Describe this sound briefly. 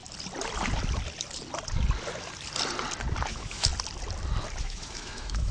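Kayak paddling: the paddle blades dip and splash, with water trickling off them, while wind buffets the microphone in irregular gusts.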